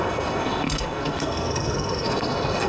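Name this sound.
cricket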